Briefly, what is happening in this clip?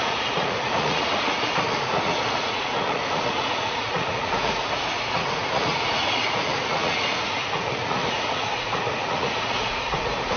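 Container wagons of a freight train rolling past close by: a steady rumble of steel wheels on rail with a rhythmic clickety-clack at the rail joints.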